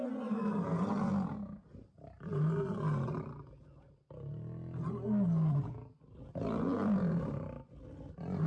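Two male lions fighting, roaring at each other in five bouts of one to two seconds each, separated by short gaps, the pitch rising and falling within each bout.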